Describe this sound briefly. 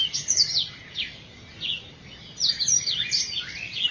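Small birds chirping and twittering in quick runs of short, falling notes, in two bursts.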